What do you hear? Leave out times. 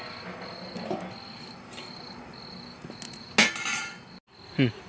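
Crickets chirping steadily, with clinks and clatter of steel cookware as a steel plate is put over the curry pot as a lid.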